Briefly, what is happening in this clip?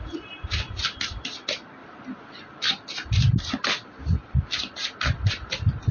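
Tarot cards being shuffled and handled: quick papery card clicks mixed with soft thumps, coming in several bursts.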